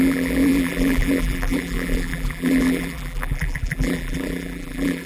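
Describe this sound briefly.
Enduro motorcycle engine revving up and falling back again and again as it is ridden, heard from the rider's helmet camera, with scattered sharp knocks.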